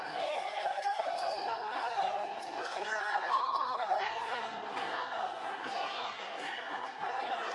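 A group of young people shouting and calling out over one another in an echoing sports hall during a boisterous running game. Scattered short knocks and footfalls on the hard floor are heard among the voices.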